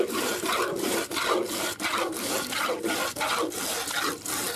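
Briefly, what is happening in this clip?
A cow being milked by hand.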